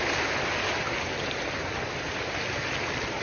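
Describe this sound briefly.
Small sea waves washing and splashing over shoreline rocks, a steady wash of surf.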